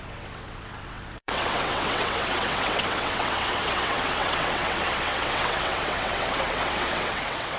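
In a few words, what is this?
river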